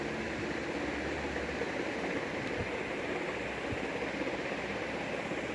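Steady rushing background noise, with two faint brief knocks about two and a half and three and a half seconds in as mango pieces are spooned into a glass blender jar.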